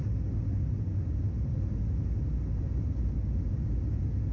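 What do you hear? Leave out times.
Airbus A320 in flight, heard inside the cabin at a window seat: a loud, even rumble of engine and airflow noise, mostly low in pitch and unchanging throughout.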